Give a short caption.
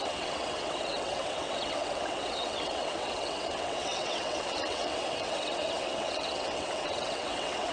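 Insects calling, crickets among them: one unbroken high trill.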